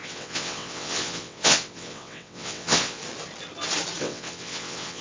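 Plastic packaging of a packed garment rustling and crinkling as it is handled and opened, with a few sharper crackles, the loudest about a third of the way in and just past halfway.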